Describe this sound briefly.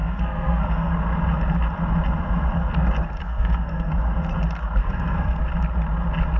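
Mountain bike rolling fast down a dirt-and-gravel singletrack: steady wind rumble on the action camera's microphone over the crunch of tyres on loose gravel, with scattered short rattles and clicks from the bike on bumps.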